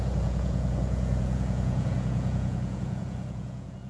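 Steady low engine rumble that eases off over the last second.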